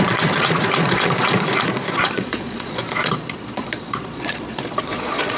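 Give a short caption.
Singer 201K hand-crank sewing machine stitching through thick folded material.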